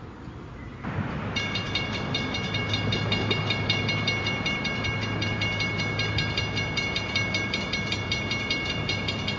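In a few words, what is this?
crossing bell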